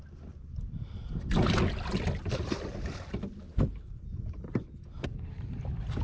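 Wind buffeting the microphone on an open bass boat, with a rustling stretch about one and a half seconds in and a few sharp knocks, the loudest about four seconds in.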